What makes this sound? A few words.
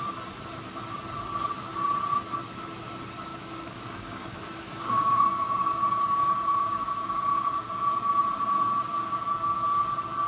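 metal lathe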